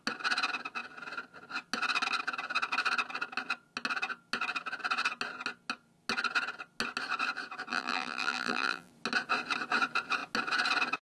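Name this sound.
pen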